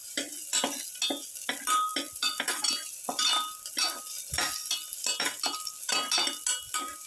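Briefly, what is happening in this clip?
A spatula stirring whole garlic cloves and shallots as they sauté in a little oil in a stainless steel pan.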